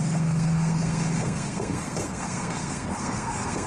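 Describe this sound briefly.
Whiteboard being erased by hand, with repeated rubbing strokes across the board.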